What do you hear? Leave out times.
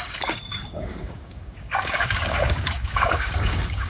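A dog wading at the edge of a shallow stream, its paws sloshing and splashing faintly in the water in irregular bursts.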